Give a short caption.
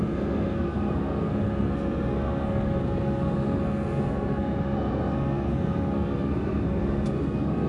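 Cabin noise of an Airbus A320-family twin-jet airliner in the climb after takeoff: the engines and airflow, heard from inside the cabin, make a constant loud drone with several steady hum tones in it.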